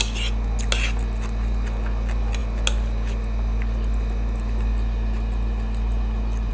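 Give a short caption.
Metal chopsticks clicking and scraping against a plate while lifting masala Maggi noodles, with scattered sharp clicks over a steady low hum.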